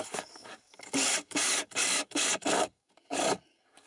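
Cordless drill-driver driving a screw into a shelf board in short trigger bursts: a quick run of five bursts, then one more after a brief pause.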